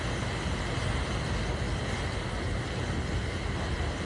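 Steady rumble and hiss on the deck of a moving tour boat: wind buffeting the phone's microphone over the boat's running noise.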